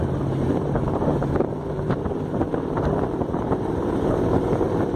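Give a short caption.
Dune buggy engine running under way across sand dunes, with wind buffeting the microphone.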